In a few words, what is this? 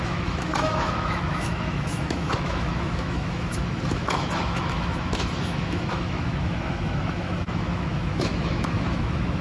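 tennis ball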